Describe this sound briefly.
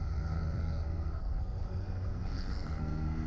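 Yamaha R15 single-cylinder sportbike engine running under way, heard from the bike itself with wind rushing over the microphone.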